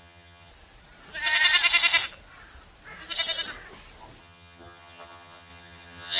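Goat bleating three times, each a quavering call under a second long; the first, about a second in, is the longest.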